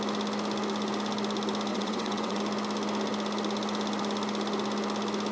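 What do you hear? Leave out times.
Film projector running during a home-movie transfer: a steady mechanical whirr with a constant hum that does not change.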